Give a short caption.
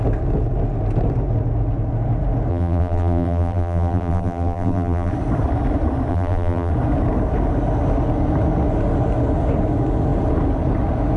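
Steady wind rush on the microphone of a camera mounted on a road bike riding at about 24 to 29 mph, mixed with tyre and road noise.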